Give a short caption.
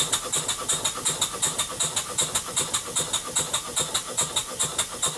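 Stuart 5A model steam engine running on compressed air.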